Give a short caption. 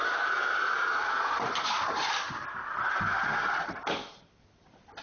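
Toy remote-control car's small electric motor and gears whirring steadily as it drives across the floor.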